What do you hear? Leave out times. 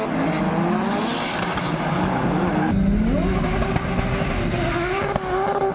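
Drift cars sliding through a corner: engines revving up and down again and again as the throttle is worked, over the steady noise of tyres spinning and sliding on the asphalt.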